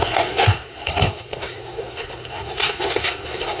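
Plastic and metal clicks and knocks of a hard drive tray being pushed into an aluminium Icy Dock enclosure and its hinged front lever pressed shut. There are several sharp clicks in the first second or so and a louder single click near three seconds in.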